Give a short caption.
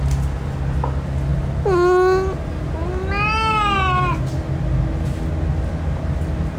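Male domestic cat meowing.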